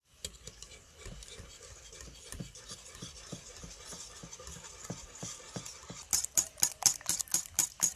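Wire whisk beating raw eggs in a glass bowl, at first with soft rhythmic strokes about three a second. About five and a half seconds in it speeds up into sharp clicking of the wires against the glass, about five strokes a second.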